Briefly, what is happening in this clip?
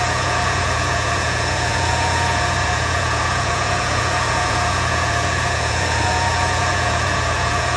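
Atomstack A10 Pro laser engraver running an engraving job: a steady fan hum.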